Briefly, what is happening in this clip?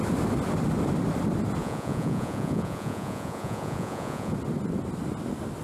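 Stormy sea and wind.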